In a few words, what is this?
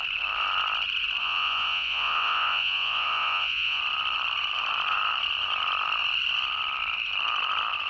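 toad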